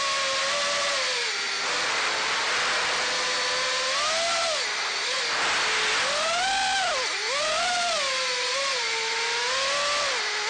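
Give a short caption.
FPV freestyle quadcopter's brushless motors and propellers whining, the pitch sweeping up and down with the throttle as it flies.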